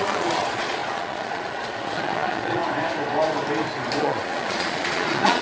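Slot cars running laps on a multi-lane track: a steady, even whir.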